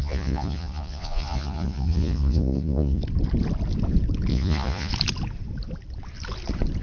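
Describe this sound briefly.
Wind buffeting the microphone, a steady fluctuating rumble.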